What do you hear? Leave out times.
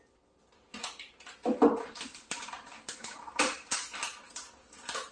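Gift wrapping being cut and torn open with scissors.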